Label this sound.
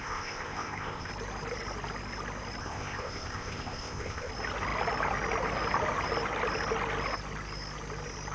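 river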